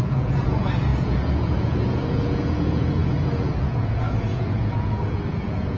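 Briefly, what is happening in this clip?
Interior of an Otokar Kent C18 articulated city bus under way: a steady low engine drone mixed with road and tyre noise, heard from the rear seats.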